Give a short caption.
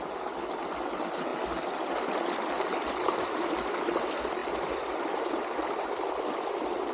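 A stream of running water flowing steadily, an even, continuous rush.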